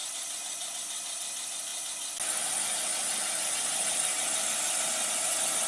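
Portable cylinder boring bar running as it cuts out a cylinder in a Jeep 2.5 four-cylinder block, enlarging the bore to take a sleeve: a steady mechanical hiss with a thin high whine. It gets louder about two and a half seconds in.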